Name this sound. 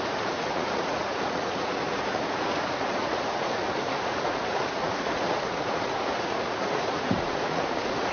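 rain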